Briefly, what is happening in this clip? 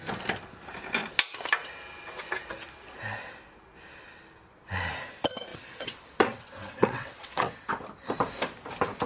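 Hand tools clinking, knocking and scraping on metal car suspension parts.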